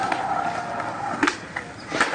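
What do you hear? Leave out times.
Skateboard wheels rolling on concrete, with a few sharp clacks of the board striking the ground.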